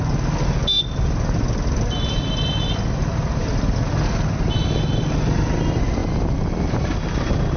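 Vehicle engine running with a steady low rumble, heard from the cab, while horns honk in street traffic: a brief blast about half a second in, short honks around two and a half and four and a half seconds in, and a longer held honk near the end.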